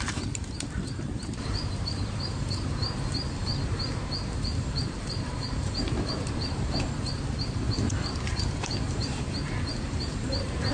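An insect chirping in a steady rhythm, about three short high chirps a second, starting about one and a half seconds in, over a low steady rumble. Two sharp clicks come a little past the middle.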